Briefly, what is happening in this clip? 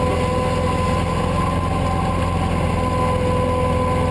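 Tow truck's engine running under load as it drives over sand, pulling a stuck SUV on a tow rope.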